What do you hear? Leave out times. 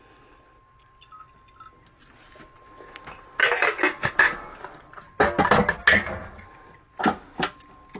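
Kitchenware being handled in a boat's galley: one sharp knock, a long pause.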